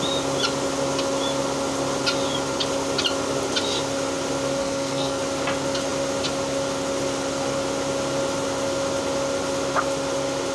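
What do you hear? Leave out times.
Electric posho mill (a motor-driven hammer mill) grinding maize into flour, running with a steady hum and scattered sharp ticks.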